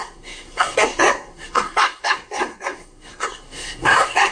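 A woman laughing heartily in several bursts of quick, repeated voice pulses, the loudest burst near the end.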